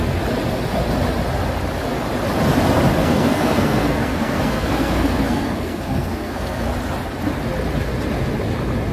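Small sea waves washing over shoreline rocks: a steady rushing wash that swells a little about two and a half seconds in. It cuts out for an instant near the end.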